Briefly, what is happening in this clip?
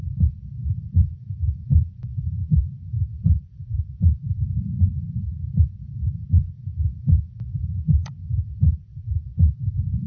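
Heart sounds through a stethoscope, beating steadily at about 80 beats a minute.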